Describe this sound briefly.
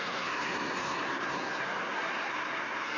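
Highway traffic.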